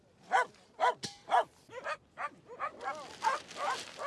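A dog barking in a string of short, repeated yaps, two or three a second, with a single sharp knock about a second in.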